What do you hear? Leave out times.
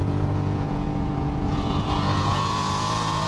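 BMW E92 M3's S65 V8 through a straight-piped titanium exhaust with cat deletes and an X-pipe: first running steadily under way, rising in pitch as it accelerates.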